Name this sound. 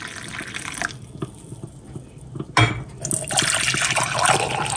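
pouring coffee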